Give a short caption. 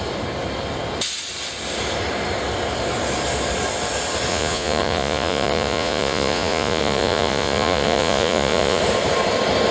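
Slow-moving train of a Class 67 diesel locomotive and the A1 Pacific steam locomotive 60163 Tornado.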